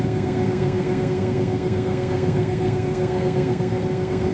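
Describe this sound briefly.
Combine harvester running steadily while unloading corn through its auger, a continuous mechanical drone with a constant whine.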